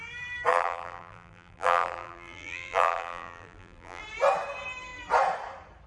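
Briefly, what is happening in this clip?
Two kittens fighting over food, trading about a dozen sudden angry outbursts: sharp hisses and spits alternating with wavering, drawn-out yowls.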